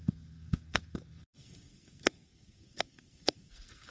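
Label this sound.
water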